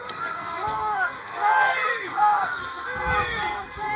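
Indistinct talking from people around the camera, with no words that can be made out. A short low rumble comes about three seconds in.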